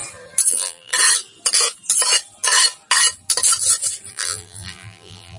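A metal spoon clinking and scraping against a metal pot and basin in a quick run of sharp strikes, about two a second, as boiled bamboo shoots are scooped out. The strikes give way to softer scraping near the end.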